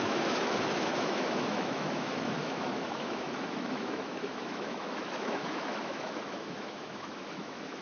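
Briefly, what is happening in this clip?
Ocean waves breaking and washing up a beach.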